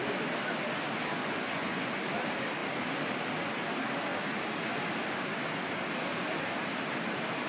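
Rushing river water pouring between boulders, a steady, even noise of white water.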